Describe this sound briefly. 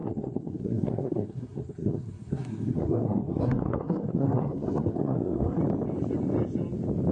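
Wind buffeting the phone's microphone: a loud, steady rumbling noise, with rustling and handling sounds as a wet keepnet is hauled up.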